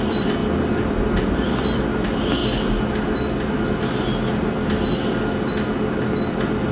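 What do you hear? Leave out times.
Photocopier touchscreen control panel giving short, high beeps as its settings are tapped, irregularly spaced, dozens in all, over the copier's steady low hum.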